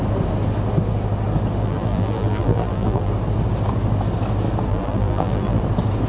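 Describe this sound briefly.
Steady low rumble of wind on the microphone, with faint hoofbeats of a horse cantering on a sand arena.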